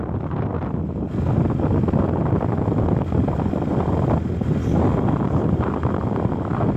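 Loud, steady wind buffeting the microphone, a dense low rumbling rush.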